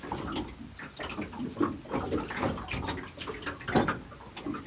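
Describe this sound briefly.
Small waves lapping and slapping against the hull of a small boat, an irregular run of soft splashes and knocks.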